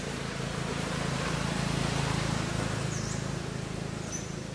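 A motor vehicle passing by: a steady engine hum with road noise that swells to its loudest about halfway through and then fades. Two short bird chirps come in the second half.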